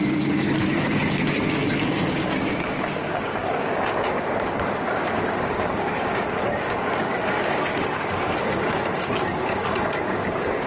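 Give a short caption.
5-inch gauge miniature railway train running along its track.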